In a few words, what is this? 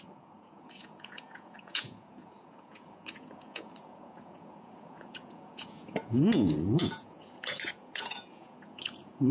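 cutlery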